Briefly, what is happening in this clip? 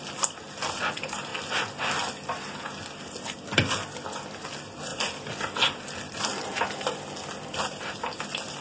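Hand kneading soft, oiled yeast dough in a plastic bowl: an irregular run of wet squishes and slaps.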